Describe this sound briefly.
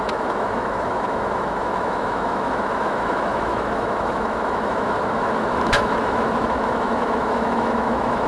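Steady engine and tyre noise of a car cruising on a highway, heard from inside the cabin.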